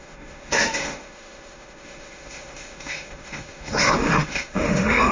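Papillon growling in play, in short stretches: a brief one about half a second in, then longer ones past the middle, the loudest just before the end.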